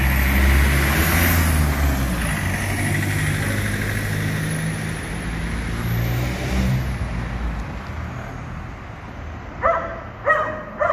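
Cars driving past on the street, engine and tyre noise that fades away. Near the end a dog barks four times in quick succession, about half a second apart.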